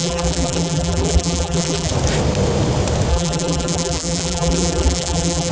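Freshly lit teepee campfire of birch bark, fatwood and small sticks crackling as it takes hold, with scattered sharp pops, one standing out about three and a half seconds in.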